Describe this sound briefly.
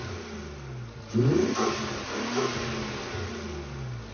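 Infiniti Q60's VR30 3.0-litre twin-turbo V6 running with newly fitted open AAM Competition intakes.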